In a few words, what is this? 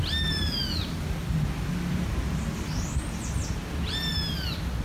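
bird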